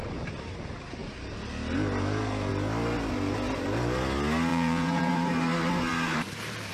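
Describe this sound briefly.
Yamaha Ténéré 700's parallel-twin engine revved hard and let off again and again, its pitch climbing and dropping many times across several cut-together riding clips.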